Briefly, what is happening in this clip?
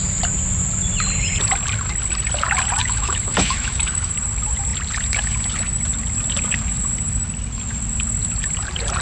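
Wooden canoe paddle dipping and stroking through calm river water, with soft irregular splashes and drips.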